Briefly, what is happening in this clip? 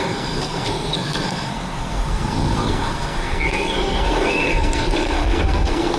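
4mm-scale model goods wagons pushed by hand along hand-built nickel silver track through a turnout: a soft steady rolling noise with faint clicks.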